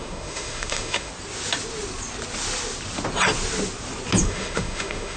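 Light metal clicks, then two sharp metallic clacks about a second apart, as the pivoted handle and blade of a benchtop metal shear are worked by hand after reassembly.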